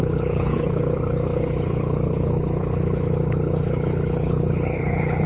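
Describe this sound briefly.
Steady motor hum of the aeration system on a live-fish transport tank, running to feed oxygen into the water.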